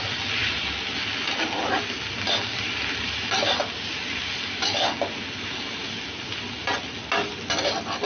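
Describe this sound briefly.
Ivy gourd (kundru) pieces with onion and spices sizzling in oil in a frying pan while a spatula stirs and scrapes them.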